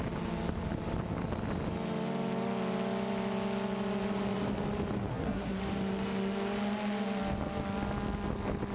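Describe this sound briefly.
DJI quadcopter drone's motors and propellers buzzing steadily, picked up by the drone's own onboard microphone.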